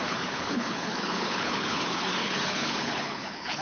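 Steady road-traffic noise with a low hum underneath and a single small click about a second in.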